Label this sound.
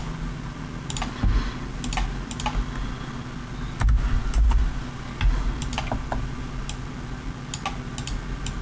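computer mouse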